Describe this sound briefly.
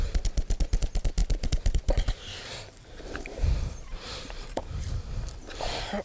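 Hands rubbing and pressing oiled bare skin on a man's chest and shoulders: wet sliding, scraping sounds with scattered sharp clicks.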